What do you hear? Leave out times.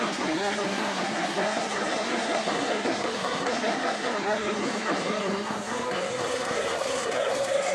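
O-gauge three-rail model freight cars rolling along the track: a steady rumble with fast clicking of metal wheels on the rails.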